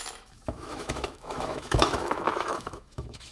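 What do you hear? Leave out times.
Steel gear and shaft clinking and scraping against the aluminium case of a T5 five-speed manual transmission as they are worked loose by hand. The metallic clatter comes in several irregular bursts.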